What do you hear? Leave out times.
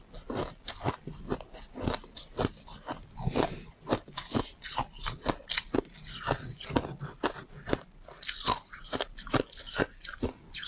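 Close-up crunching and chewing of mouthfuls of refrozen white crushed ice, a fast, uneven run of sharp crunches.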